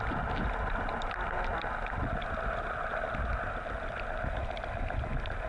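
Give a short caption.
Underwater sound picked up by a snorkeler's camera.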